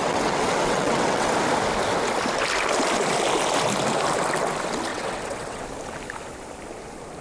La Tranche-sur-Mer, France - The sea
Recording of the sea into a rocks breakwater.